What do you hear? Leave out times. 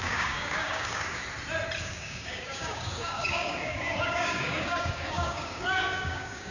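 Basketball game in a large sports hall: a basketball bouncing on the hardwood court, with players' and onlookers' voices calling out over the play.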